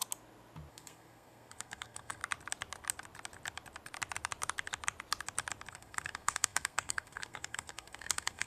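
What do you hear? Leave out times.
Typing sound test on a mechanical keyboard with an aluminium case, Krytox 205g0-lubed Akko Starfish linear switches and thick PBT keycaps: fast continuous keystrokes. The clacks are clean, with no spring ping.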